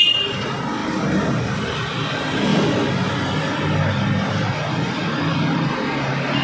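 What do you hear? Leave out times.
Urban street traffic heard through an open window: a steady drone of vehicles.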